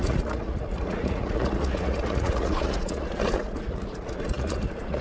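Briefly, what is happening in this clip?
Mountain bike ridden over rough off-road ground: tyres rolling and crunching, with frequent rattles and knocks from the bike, and wind rumbling on the microphone.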